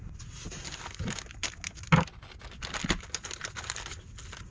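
Small plastic parts bags crinkling as they are handled, with scattered light clicks of small metal differential parts on the bench and one louder knock about two seconds in.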